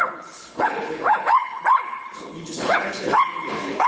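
Two-month-old puppy letting out a string of short, high yips and barks in quick bursts of two to four, a drawn-out vocal 'rant' that the owner takes for the puppy complaining for attention.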